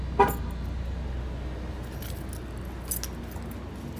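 A short, sharp pitched chirp about half a second in as the car is locked at the door handle, then a bunch of car keys jangling in the hand in light rattles.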